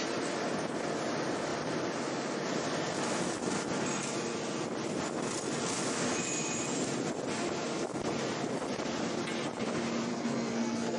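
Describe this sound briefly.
Steady loud rushing din of heavy forging machinery running, with a faint hum and a few faint knocks in it.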